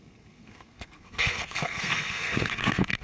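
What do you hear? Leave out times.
Handling noise from an action camera being worked loose from its mount.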